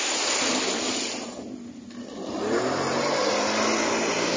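Sea-Doo jet ski engine revving as the craft pulls away through the water, with the rush of its spray wake. The sound dips about two seconds in, then the engine note climbs and holds as it accelerates.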